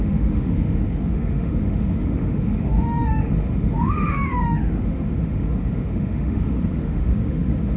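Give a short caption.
Airliner cabin noise on the landing approach: the steady low roar of the jet engines and the air rushing past the fuselage, heard from inside the cabin.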